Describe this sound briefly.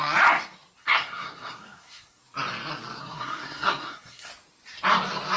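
A boxer and a golden retriever play-fighting, growling in repeated bursts broken by sharp barks, with short pauses between.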